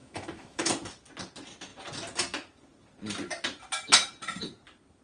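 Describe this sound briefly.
Rattling and clacking of audio cables and their metal plugs being gathered up and handled, in irregular bursts.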